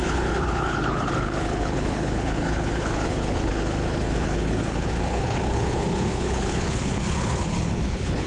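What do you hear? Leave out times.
Go-kart engine running hard, heard from on board, its revs climbing on the straights and dropping as it slows for corners, over and over through the lap.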